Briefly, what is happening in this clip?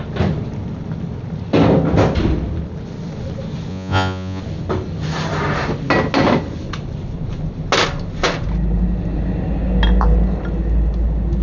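Metal pots, bowls and utensils clattering and knocking in a kitchen.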